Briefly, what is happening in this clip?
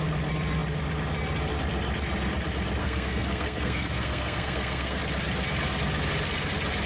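Diesel freight locomotives running with a steady low engine drone as a train approaches.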